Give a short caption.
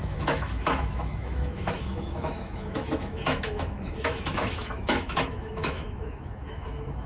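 Pliers clicking and snapping as electrical wires are worked at a wiring panel: irregular sharp clicks.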